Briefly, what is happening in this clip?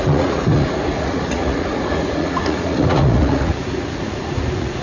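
Steady kitchen noise around a lit gas range, with several light knocks as lids go onto lacquered soup bowls.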